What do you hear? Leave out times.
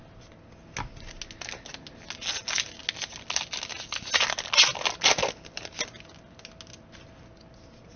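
A Magic: The Gathering booster pack's foil wrapper being torn open and crinkled.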